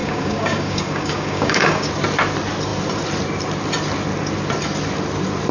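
Wooden spatula scraping and knocking in a kadai as idli pieces in thick masala are tossed slowly, a few short strokes with the loudest near the end, over a steady low hum.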